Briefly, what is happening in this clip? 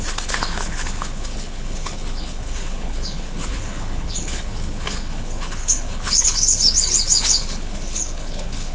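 A sheet of origami paper being folded and creased by hand: soft crinkling with scattered sharp clicks and ticks as the paper is pressed and bent. Late on there is a brief run of rapid, high-pitched chirps.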